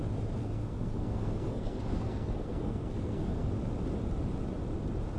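Steady rushing wind on a motorcycle rider's microphone at expressway speed, with engine and road noise underneath.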